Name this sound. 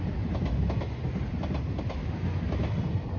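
train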